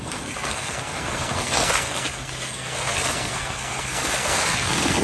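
A sailboat's bow wave rushing and splashing along the hull at about six knots, with wind buffeting the microphone. The water surges louder about one and a half seconds in and again near the end, over a low steady hum.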